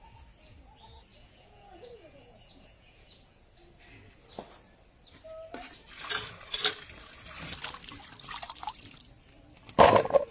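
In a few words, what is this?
water splashing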